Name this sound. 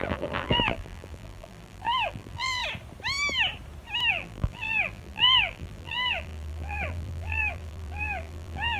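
kitten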